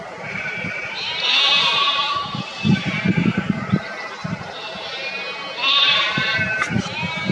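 Several drawn-out, wavering bleating animal calls, one about one and a half seconds in and another about five and a half seconds in, with low rumbling noise between them and a sharp click near the end.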